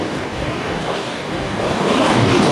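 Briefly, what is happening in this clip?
Sea waves washing and splashing against the boulders of a rocky jetty, with wind buffeting the microphone.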